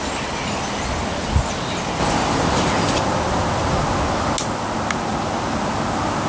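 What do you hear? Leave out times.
A sharp click from the CVA Wolf .50 calibre muzzleloader being handled as it is readied to fire.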